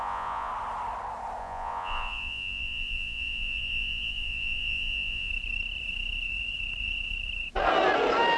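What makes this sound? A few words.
tone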